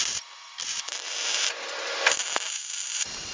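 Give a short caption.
A run of short edited clips of steel-fabrication shop sounds.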